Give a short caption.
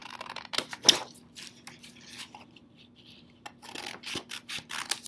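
Scissors cutting a sheet of paper: scattered single snips and paper rustling as the sheet is turned.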